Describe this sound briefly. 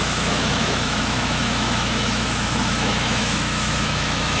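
Gas-engine pressure washer running steadily, its water jet hissing against the tyres and underbody of a side-by-side. The engine note and the spray hiss stay even throughout.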